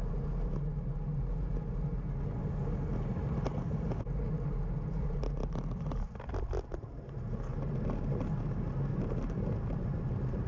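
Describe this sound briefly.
Steady low rumble of wind buffeting the microphone of a camera on a moving road bicycle, mixed with road noise.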